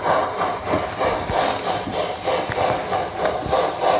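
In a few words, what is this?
model train sound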